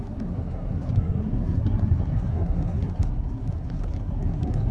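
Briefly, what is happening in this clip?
Engine and road noise inside a moving bus.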